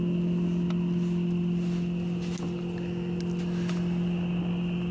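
A boat motor running with a steady, even hum, and a single sharp click about two and a half seconds in.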